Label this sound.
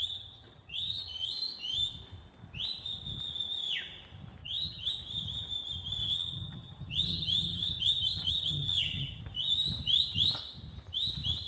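goldfinch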